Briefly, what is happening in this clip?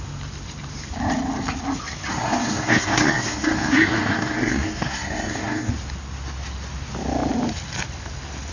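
Patterdale terrier puppies making play growls and yaps in irregular bursts as they tug at a rag toy.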